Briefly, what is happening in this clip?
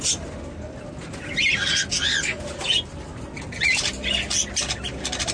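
A cage of budgerigars fluttering and flapping their wings, with frequent quick wingbeats, amid their high chirping chatter.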